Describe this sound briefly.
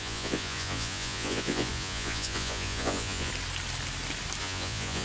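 Steady rain falling, with many separate drops striking close by in an uneven patter.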